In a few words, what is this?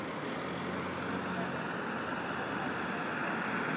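traffic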